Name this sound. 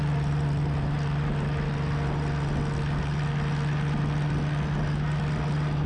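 tractor engine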